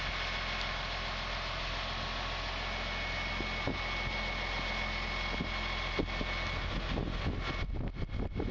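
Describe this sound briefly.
An engine idling steadily, with a low hum and a faint high whine.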